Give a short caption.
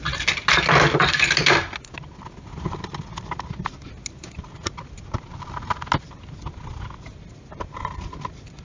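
Hands reassembling a plastic battery-charger housing.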